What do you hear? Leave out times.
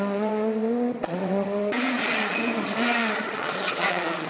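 Peugeot 208 rally car's engine revving hard, falling and climbing again and again as the car slides around a tight turn. The tyres skid and squeal on the cobbles.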